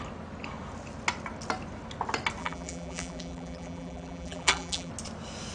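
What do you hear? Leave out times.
Metal spoon and utensils clinking and scraping against a stainless steel tray as spicy stir-fried noodles are stirred and scooped. Scattered sharp clinks.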